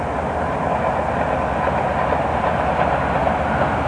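Approaching BNSF double-stack intermodal freight train: diesel locomotives running with a steady rumble of engines and rolling wheels, slowly growing louder as it nears.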